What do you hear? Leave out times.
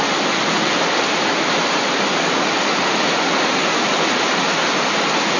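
Heavy tropical rain pouring steadily onto palm fronds and broad leaves, a dense, even hiss of drops with no letup.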